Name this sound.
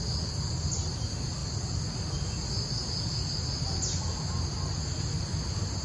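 insects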